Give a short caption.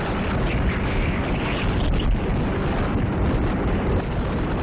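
Steady noise of a boat under way: a Mercury 70 hp outboard running, water rushing along the hull, and wind buffeting the microphone.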